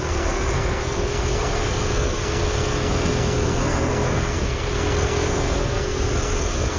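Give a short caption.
Sodi RT8 rental kart's engine running at racing speed on track, its pitch slowly rising and falling with the throttle, under a steady rush of wind on the onboard microphone.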